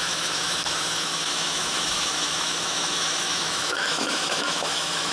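Ground beef sizzling as it fries in a pan, a steady hiss, with a few light clicks and taps about four seconds in.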